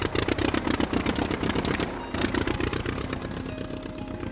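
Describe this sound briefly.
A small engine on a homemade model locomotive running with a fast clattering beat, its speed rising and falling.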